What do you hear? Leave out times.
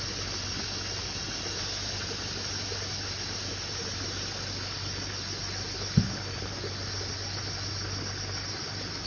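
Insects calling outdoors in a steady, high-pitched drone of two unbroken tones.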